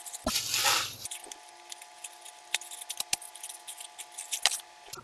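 A plastic mailer bag being handled and opened by hand: crinkling and crackling in quick irregular bursts, loudest in a longer rustle about half a second in, then stopping near the end.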